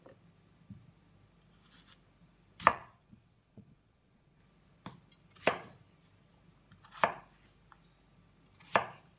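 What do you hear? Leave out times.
Chef's knife cutting peeled potatoes into small cubes on a wooden cutting board.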